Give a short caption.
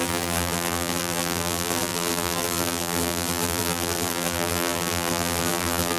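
Loud, steady rush of a large waterfall at close range, Iguazu Falls water pouring down in an even, unbroken roar.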